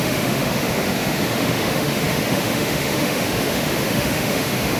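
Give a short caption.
Steady rushing roar of a river in flood, fast muddy water running high.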